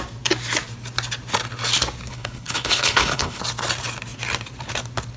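Paper banknotes rustling and crinkling as they are handled and slipped into a clear plastic cash envelope, in irregular handling noises.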